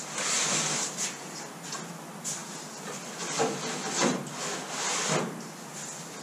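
Thin wooden hull-bottom sheet scraping and rubbing over the wooden boat frame as it is slid into position. A run of rough scrapes, with a few louder ones between about three and a half and five and a half seconds in.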